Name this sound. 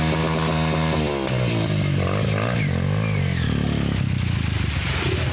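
motorcycle engine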